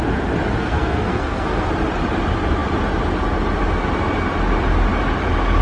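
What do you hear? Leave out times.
Northern Sprinter diesel multiple unit moving through the station with a continuous engine and wheel rumble.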